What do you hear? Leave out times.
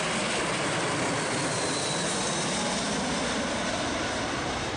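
Airbus A321-231 airliner with IAE V2500 turbofans on final approach, flying low overhead.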